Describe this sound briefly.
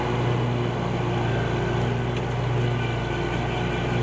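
Scag Cheetah 52-inch zero-turn mower's engine running steadily at a constant speed while the machine is driven, heard close from the operator's seat.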